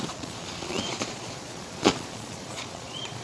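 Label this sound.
rucksack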